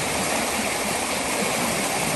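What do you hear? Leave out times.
Steady rushing of a forest stream, an even wash of flowing water.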